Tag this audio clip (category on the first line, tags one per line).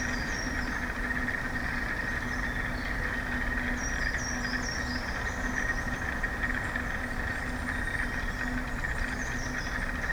Soundscapes > Nature
Dendrophone
raspberry-pi
alice-holt-forest
sound-installation
phenological-recording
artistic-intervention
natural-soundscape
weather-data
field-recording
nature
data-to-sound
soundscape
modified-soundscape